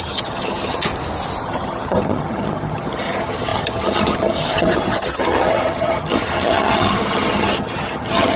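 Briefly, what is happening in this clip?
Scattered rubs and scrapes of a pine 2x4 being handled, measured and marked on a metal saw table.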